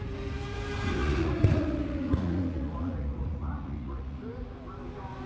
Silverstone Circuit, Towcester, UK - british motorcycle grand prix 2019 ... moto two ... fp1 ...
british motorcycle grand prix 2019 ... moto two ... free practice one ... some commentary ... lavalier mics clipped to bag ... background noise ... disco in the entertainment zone ...